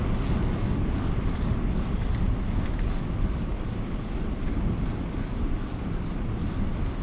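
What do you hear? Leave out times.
Wind buffeting the microphone of a camera riding along on a moving bicycle: a steady, low rumbling noise that swells and eases.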